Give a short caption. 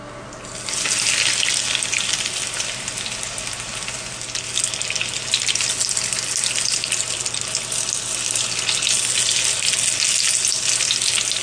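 Food deep-frying in hot oil in a small saucepan.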